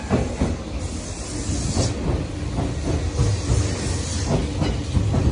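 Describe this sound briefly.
Tobu Railway 200-series limited-express electric train pulling slowly into a station platform: a low rumble with wheels clicking over rail joints and short bursts of air hiss.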